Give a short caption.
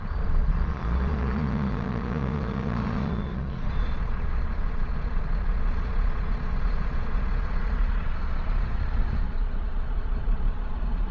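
International DT466 diesel engine of a 2005 International 4300 truck, heard from the cab.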